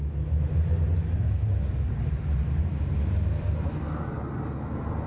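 Race trucks' heavy diesel engines running at speed on the circuit, a steady deep rumble.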